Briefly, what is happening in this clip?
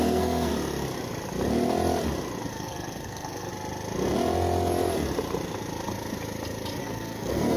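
GY6 50cc four-stroke scooter engine of a Wolf W1 being ridden, its note rising and falling in about five throttle surges.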